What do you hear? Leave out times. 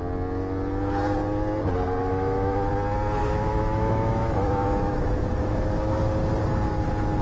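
Superbike engine accelerating hard.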